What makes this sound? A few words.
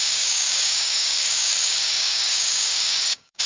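aerosol spray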